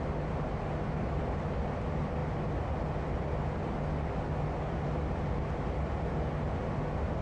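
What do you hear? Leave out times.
Steady low background hum with a faint hiss, unchanging throughout, with no distinct sound events.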